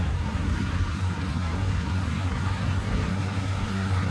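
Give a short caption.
Allis-Chalmers WD tractor's engine running hard under load while pulling the weight-transfer sled.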